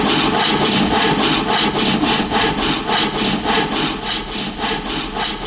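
Hand frame saw cutting wood in quick, even strokes, about five a second, fading toward the end.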